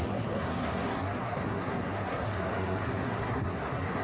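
Small boat engine running steadily: a continuous low, humming drone.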